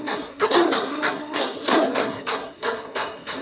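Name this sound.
knocking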